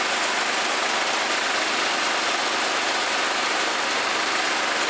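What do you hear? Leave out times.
Woodland Mills portable band sawmill running steadily under load, its gas engine driving the band blade through a Douglas fir log as the saw head is pushed along by hand.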